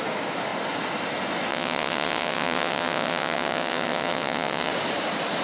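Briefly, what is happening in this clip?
Water pouring over a dam spillway into the river below: a steady, unbroken rush of white water.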